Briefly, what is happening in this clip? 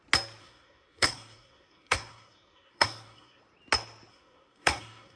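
Sledgehammer driving a steel scaffold tube into a riverbed.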